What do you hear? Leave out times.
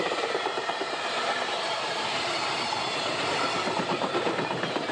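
A freight train passes close by, drawn by a JR Freight EF81 300-series stainless electric locomotive. The loaded container wagons roll past with a steady rhythmic clickety-clack of wheels over the rail joints.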